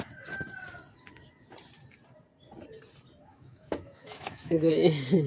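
A few knocks and creaks of a rough wooden ladder being climbed, with chickens and a rooster faint in the background.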